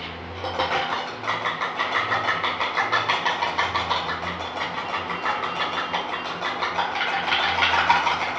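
Dalgona coffee mix (instant coffee, sugar and water) being beaten to a foam in a glass. It starts about half a second in and goes on as a quick, regular whipping clatter.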